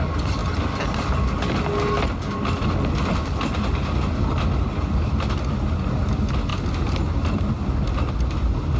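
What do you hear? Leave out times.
Manx Electric Railway tram running along its track, heard from on board.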